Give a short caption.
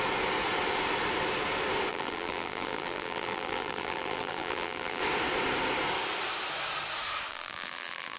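A machine running steadily with a hum and a hiss.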